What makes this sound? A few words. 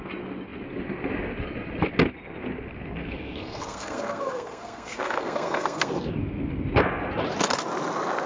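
skateboard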